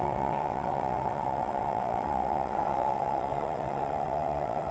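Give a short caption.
Kawasaki C151 MRT train heard from inside the car: a steady running rumble with a traction motor whine that slowly falls in pitch as the train slows.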